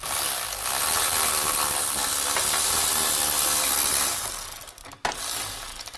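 Ratchet wrench clicking rapidly for about four seconds while the fasteners on a garage door torsion spring's center bracket are loosened, then fading, with one sharp click a little after five seconds in.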